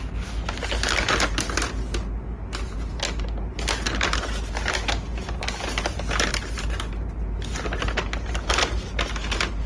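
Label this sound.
paper bag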